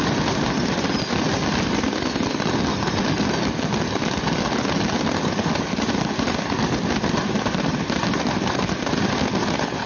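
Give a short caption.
A large stock of fireworks going off all at once in an accidental fire: a dense, unbroken barrage of crackling bangs and bursts, with a few whistles falling in pitch now and then.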